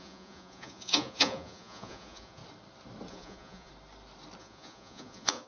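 A few light metal clicks and knocks from handling a motorcycle rear shock absorber on its mount: two close together about a second in and one near the end, over faint workshop quiet.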